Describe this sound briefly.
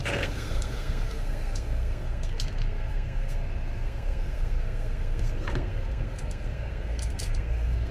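Pliers clicking and scraping on the metal lead screw and gear of an electric bed's drive actuator as the worn gear is worked loose and unscrewed: scattered sharp metallic clicks.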